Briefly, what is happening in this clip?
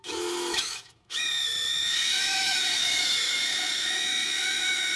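Cordless drill boring through the thin wall of a stainless steel pot: a few short trigger bursts.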